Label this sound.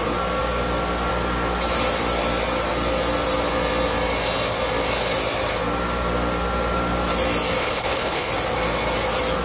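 power tool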